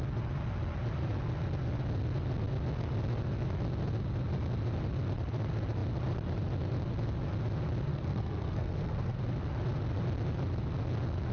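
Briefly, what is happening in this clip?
A loud, steady low rumble with no distinct events.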